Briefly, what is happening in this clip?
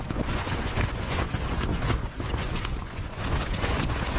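Strong wind buffeting a tent and the microphone: a loud, constant rushing rumble with rapid crackles of the fabric.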